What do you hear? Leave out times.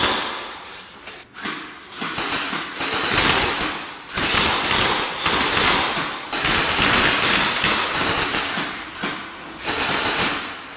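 Automatic rifle fire.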